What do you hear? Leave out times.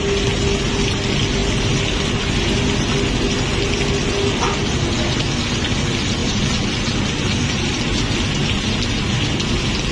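Bone-in beef steak sizzling in oil in a cast-iron skillet: a steady frying hiss with a few scattered pops.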